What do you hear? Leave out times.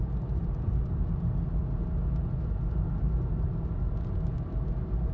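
Steady road noise inside a car's cabin at highway speed, 76 to 80 mph: a constant low rumble of tyres and engine with wind noise, unchanging throughout.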